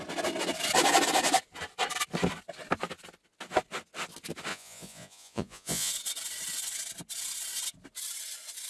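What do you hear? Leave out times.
Hand sanding of 3D-printed plastic mold parts.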